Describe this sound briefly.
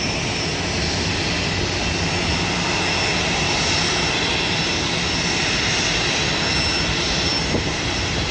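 Jet airliner engines running steadily on the apron: an even rumble with a thin high whine over it.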